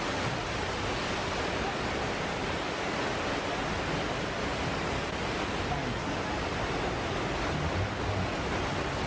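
Staged flood effect on a theme-park studio tour: a large volume of water gushing and splashing across a set, a steady, loud rush with no break.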